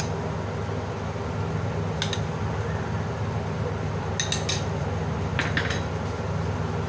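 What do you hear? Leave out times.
Metal spoon clinking against the side of a metal cooking pot: several short, sharp clinks in small groups of one to three, over a steady low hum.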